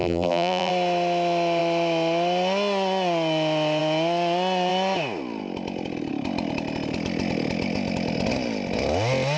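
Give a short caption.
Gas chainsaw: two short bursts.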